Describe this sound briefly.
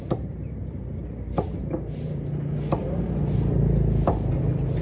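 A heavy cleaver-like knife chopping through tuna flesh onto a cutting block.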